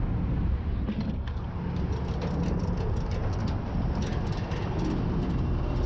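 A truck engine idling with a steady low hum, over which comes a run of sharp metallic clinks and clatter from about a second in until near the end, as a shovel and tools are handled against the truck's metal bed.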